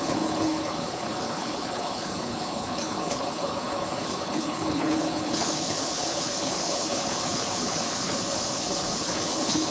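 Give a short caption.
Paper napkin production machine running steadily.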